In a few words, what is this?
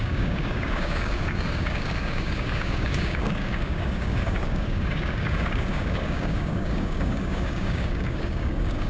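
wind noise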